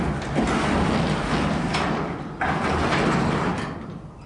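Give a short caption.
Wooden chicken tractor with a metal roof being rolled on its wheels across a gravel floor: a steady rolling noise with a few knocks.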